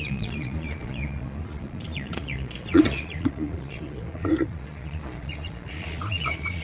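Birds chirping in short high calls near the start and again near the end, over a steady low rumble. Two knocks, about three seconds in and a second and a half later, come from a PVC pipe fitting and a solvent cement tin being handled.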